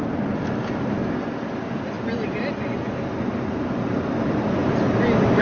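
Steady road and engine noise inside a moving RV's cabin, with a faint voice briefly about two seconds in.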